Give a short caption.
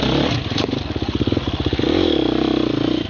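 Dirt bike engine revving up and falling back again and again as it is ridden slowly over rough, rocky trail, with the bike knocking and rattling over the bumps.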